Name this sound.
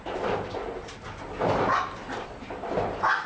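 puppy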